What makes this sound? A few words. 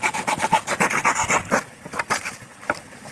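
knife on bamboo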